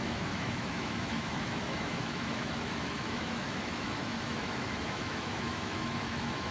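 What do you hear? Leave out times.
Industrial microwave sterilizer running.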